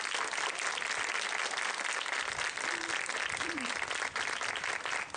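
Audience applauding: many people clapping at once, loud and steady.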